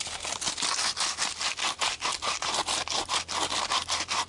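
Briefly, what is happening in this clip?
Wood and bark being handled and laid onto a smouldering fire pit, a dense, rapid crackling and scraping of wood.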